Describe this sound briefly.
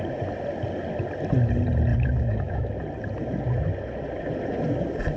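Underwater scuba sound picked up by a GoPro Hero 7 Black: a steady muffled rumble of divers' exhaust bubbles.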